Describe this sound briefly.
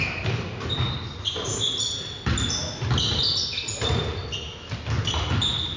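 Basketball game play on an indoor court: a ball bouncing with dull thuds and sneakers squeaking many times in short high chirps on the floor, in a large echoing gym.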